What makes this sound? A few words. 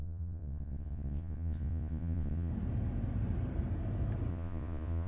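car engine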